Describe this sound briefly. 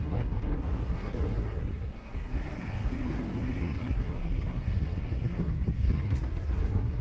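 Specialized Stumpjumper Evo mountain bike running fast down a dirt trail: steady wind rumble on the action camera's microphone with tyre noise and the bike rattling and knocking over bumps.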